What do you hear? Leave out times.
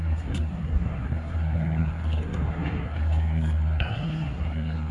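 A steady low engine hum that swells and eases.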